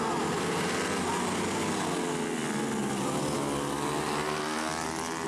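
Several tuned 150cc four-stroke supermoto motorcycle engines racing past, their revs rising and falling as the riders shift and brake, with a clear rise in pitch as they accelerate near the end.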